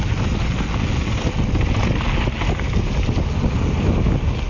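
Mountain bike descending dirt singletrack at speed: a steady rumble of tyres on the trail with small rattles and knocks from the bike, under heavy wind buffeting on the microphone.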